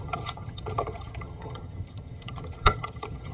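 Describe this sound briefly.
Small clicks and rattles of electrical wires and a wall receptacle being handled as the wires are connected at a plastic electrical box.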